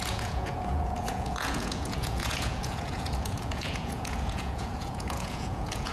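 Paper muffin liner crinkling and tearing as it is peeled away from a baked muffin: a run of irregular crackles, with the loudest rips about a third of the way in. A steady low hum runs underneath.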